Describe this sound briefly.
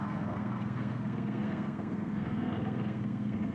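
Small petrol engine of a petrol-hydraulic miniature railway locomotive running at a steady pitch, with a few sharp clicks.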